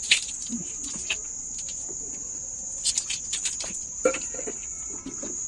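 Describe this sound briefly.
Crickets trilling steadily on one high pitch, with splashes and knocks of water now and then as hands scoop from a basin to rinse the face.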